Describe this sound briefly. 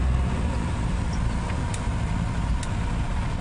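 Car engine and road noise heard from inside the moving car's cabin.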